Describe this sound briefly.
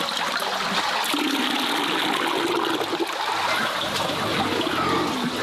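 Liquid pig swill splashing and pouring in a bucket, a steady rushing of water.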